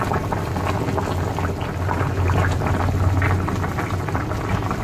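Chicken and vegetable stew bubbling in a pan at a simmer: faint, irregular small pops of bursting bubbles over a low steady hum.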